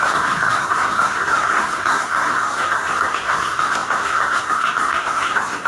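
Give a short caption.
Audience applauding.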